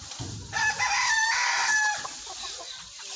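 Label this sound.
rooster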